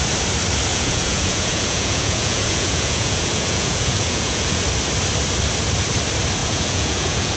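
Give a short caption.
Waterfall rushing steadily over rock ledges, a loud, even hiss of falling and churning water.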